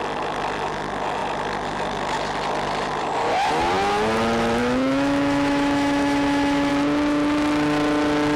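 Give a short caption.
Electric motor and propeller of a foam FPV trainer plane heard through its onboard camera microphone.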